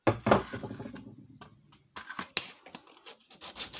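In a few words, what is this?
hand sanding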